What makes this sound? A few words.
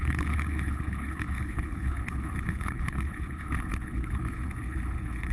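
UTV engine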